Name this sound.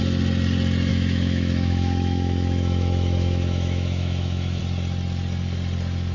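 mini skid steer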